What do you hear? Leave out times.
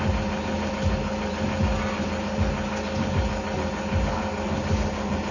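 Delivery van's engine idling: a steady hum over a low rumble that stays level throughout.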